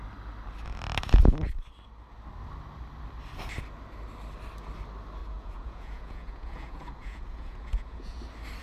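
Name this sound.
street traffic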